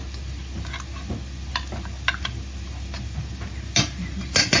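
Onions frying with a faint sizzle and scattered small ticks. About four seconds in comes one sharp click, then a fast, even run of sharp metallic clicks, about eight a second, as a spoon works tomato paste out of the small metal tin.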